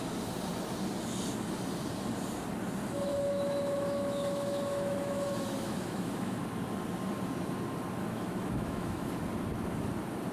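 Keihan electric train running at the station, a steady rumble of wheels on rails. A steady tone sounds for about two and a half seconds, starting about two and a half seconds in, and a few sharp clicks come near the end.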